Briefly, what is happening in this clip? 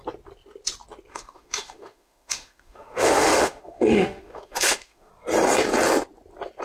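Close-up mouth sounds of a person eating spicy hand-cut noodles: rapid wet chewing and smacking.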